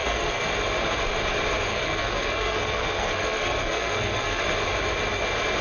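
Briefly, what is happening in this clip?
Ridgid shop vacuum running steadily, its hose nozzle sucking lint and dust out of the inside of an electric dryer. A constant rush of air with a steady high whine over it.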